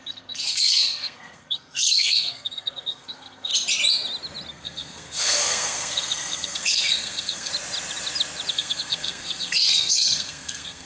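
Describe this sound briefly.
Baby chicks peeping.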